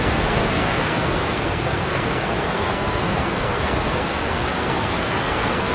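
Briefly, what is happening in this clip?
Fast-flowing mountain stream rushing and splashing down small cascades over boulders, a steady loud rush of water close to the microphone, cutting in and out abruptly.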